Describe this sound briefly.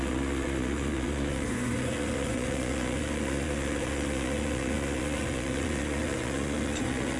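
JCB 3CX Sitemaster backhoe loader's diesel engine running steadily under load from inside the cab while the backhoe digs, the joysticks working the hydraulics. A steady tone sits over the engine hum and dips briefly a few times.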